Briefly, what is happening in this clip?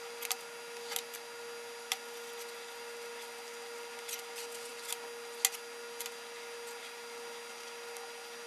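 Paracord being worked by hand into a knot: scattered small clicks and rubbing as the cord is pulled through and handled, over a steady faint electrical hum.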